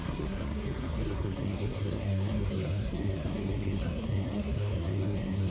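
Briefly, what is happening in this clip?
Steady low hum with a hiss above it, unchanging throughout: the background noise of the room.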